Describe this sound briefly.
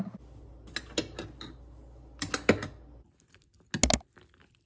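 Metal spoon tapping and scraping against a glass mug of cereal and milk, in short clusters of clicks.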